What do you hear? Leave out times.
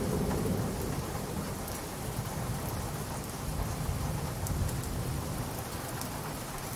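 Steady rain falling, with low rolls of thunder swelling up and fading several times.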